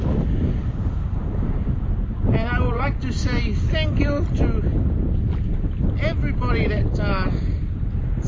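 Wind buffeting the microphone on open water, a steady low rumble, with a voice heard in short bursts from about two and a half seconds in.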